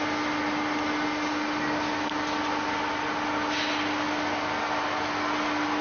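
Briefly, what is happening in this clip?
Pieces of thin cut glass clicking and clinking as they are handled over a steady electrical hum.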